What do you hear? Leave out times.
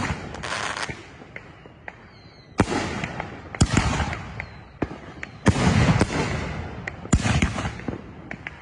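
Consumer aerial fireworks going off.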